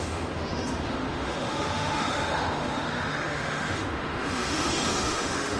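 A man breathing deeply and slowly through a martial-arts breathing exercise: long rushing breaths that swell and fade, the strongest about one and a half and four and a half seconds in, over a steady background hiss.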